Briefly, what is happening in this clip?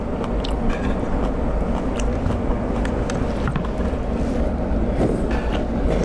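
Close-miked eating: chewing and slurping noodles and pieces of food in broth, with many short clicks from chopsticks against the tray.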